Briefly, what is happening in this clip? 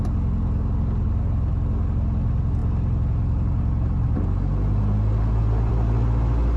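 Light aircraft's piston engine and propeller running steadily at run-up power.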